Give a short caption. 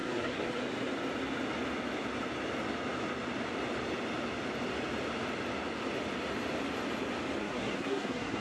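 Freight train wagons rolling past.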